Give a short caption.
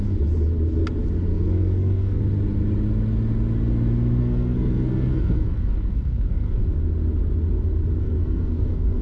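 Nissan Skyline R32 GT-R's RB26DETT straight-six, converted to a big single BorgWarner turbo, heard from inside the cabin while driving during a road tune.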